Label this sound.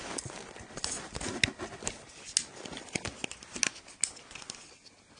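smoke detector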